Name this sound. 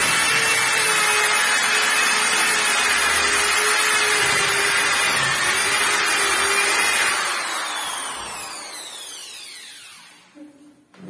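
electric sander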